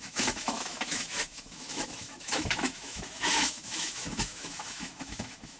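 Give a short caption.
A cardboard shipping case being cut open and unpacked: irregular tearing, scraping and rustling of cardboard and tape, with a few knocks as boxes are pulled out.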